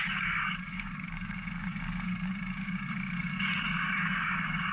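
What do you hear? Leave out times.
Single-speed bicycle riding along a trail, picked up by a camera mounted on the top tube.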